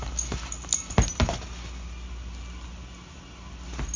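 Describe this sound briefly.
Squeaker inside a small plush unicorn toy squeaked over and over as a German Pinscher puppy chews it.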